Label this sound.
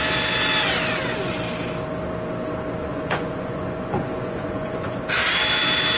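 electric screwdriver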